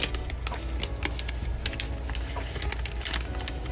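Clear plastic sticker packaging and paper crinkling and rustling as they are handled and pushed back into their package: an irregular string of sharp clicks and crackles.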